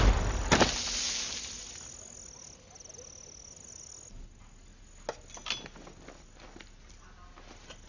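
A heavy thud of a body hitting a stone floor, followed by a hiss that fades away over about two seconds. Then near quiet with a few faint ticks.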